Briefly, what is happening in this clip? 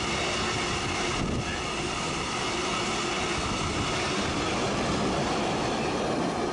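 Freight wagons rolling steadily past with wheel clatter.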